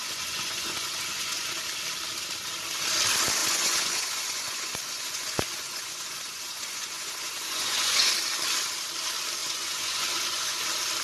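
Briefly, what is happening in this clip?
Sirloin steak searing in a hot oiled frying pan.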